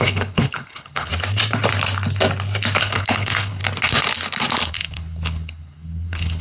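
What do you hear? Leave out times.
Clear plastic wrapping crinkling and tearing in irregular bursts as an action camera's cardboard box is unwrapped and handled, with a few sharper knocks. A low hum sits underneath.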